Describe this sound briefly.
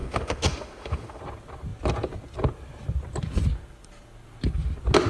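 Plastic parts of a dishwasher's float micro-switch assembly being handled and fitted back into the base by hand: a string of irregular plastic knocks, clicks and rattles.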